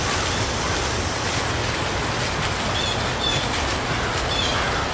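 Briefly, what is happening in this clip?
Thin clear plastic bag strip crinkling softly as it is handled and wrapped around a tree's roots, over a steady outdoor background with a few faint, short high chirps.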